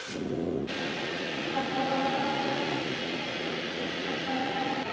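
A pickup truck started up on the lift, its driveline turning in a steady run, with a faint held whine over it from the rear differential, where a badly worn pinion bearing is howling.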